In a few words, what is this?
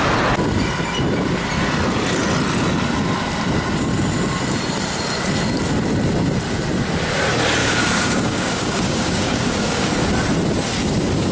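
trolleybus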